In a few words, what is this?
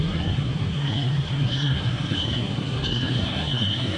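freight train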